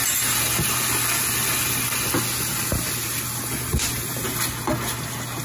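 Goat liver sauce sizzling in hot oil in a pot, the sizzle slowly dying down. A few sharp knocks of a utensil against the pot are heard as it is stirred, the loudest about four seconds in.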